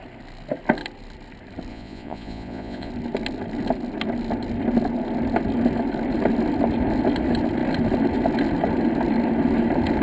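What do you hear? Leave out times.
Steady rushing rumble of wheels rolling over brick paving, with wind on the microphone.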